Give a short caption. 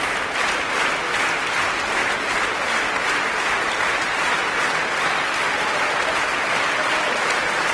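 Large audience applauding steadily, a dense, even clapping that keeps going without a break.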